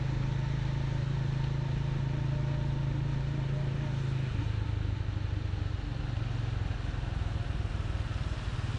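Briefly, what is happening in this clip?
Motorcycle riding along at a steady speed, heard from the bike itself, its engine a steady low drone under a rush of wind and wet-road hiss.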